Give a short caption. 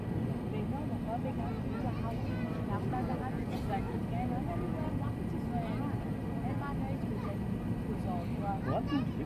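Steady cabin noise inside an Airbus A380 on descent: a constant low rumble of engines and airflow, with indistinct passenger voices over it.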